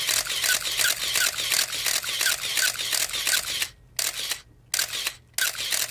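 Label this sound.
camera shutter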